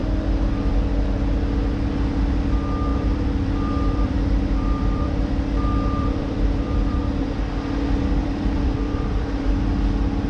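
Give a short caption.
Diesel engine of a Tigercat log loader running steadily, heard from inside its cab.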